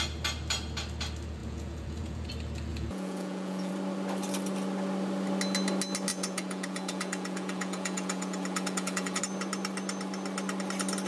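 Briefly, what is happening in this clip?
A chipping hammer rapidly tapping slag off a freshly laid stick-weld bead on steel plate: a dense run of sharp metal-on-metal knocks over a steady hum.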